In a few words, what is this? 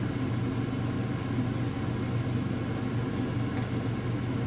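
machine hum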